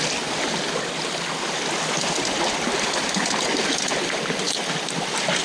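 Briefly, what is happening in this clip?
Sea waves washing and splashing among the boulders of a rock breakwater, a steady rushing wash.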